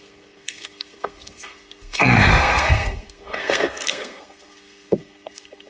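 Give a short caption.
Thread-cutting die being turned by hand on the quad's variator shaft, re-cutting a thread stripped when the nut worked loose: metal scraping with scattered small clicks.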